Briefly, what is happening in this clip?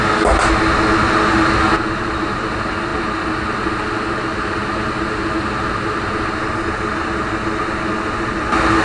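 Hot air rework station blowing steadily on a logic board.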